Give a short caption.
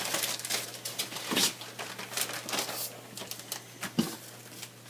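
Clear plastic bag and paper rustling and crinkling as cut fabric appliqué pieces are handled and moved about on a cutting mat, in scattered short bursts with light taps.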